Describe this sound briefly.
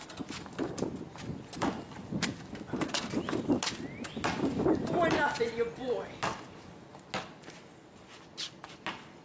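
A basketball dribbled and bounced on a concrete driveway during a game.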